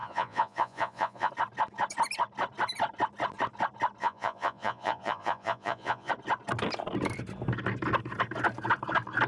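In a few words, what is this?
fishing line abrasion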